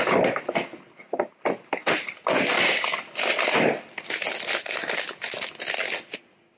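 Paper bakery bag and clear plastic bag crinkling and rustling as they are handled, in irregular bursts. The crinkling is loudest about two and a half seconds in and stops abruptly about six seconds in.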